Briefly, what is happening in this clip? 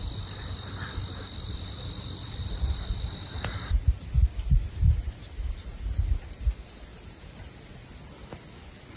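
Crickets singing steadily in a high, continuous chorus.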